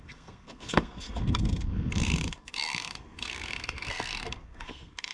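Fishing reel being cranked, a fast run of ratcheting clicks starting about one and a half seconds in as line is wound back in. A knock about half a second in and a low rumble before it are louder than the clicking.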